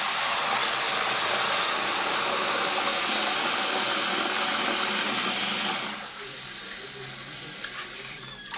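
Tap water running in a steady stream into a plastic cup of worms, rinsing them. The flow sounds softer about six seconds in and stops near the end.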